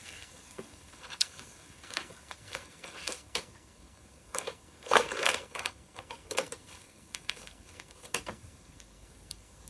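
Irregular clicks and clatter of small hard art supplies knocked about in a plastic bucket as a toddler's hands rummage through it, with a louder burst of knocks about four and a half seconds in.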